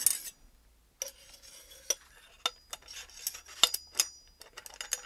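Metal parts of a Suntour CR880 AL bicycle suspension fork clinking and knocking as they are handled: a series of sharp separate clicks, some ringing briefly.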